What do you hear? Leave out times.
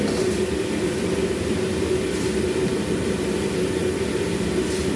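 Steady roar of a commercial kitchen's gas wok burners and extraction hood.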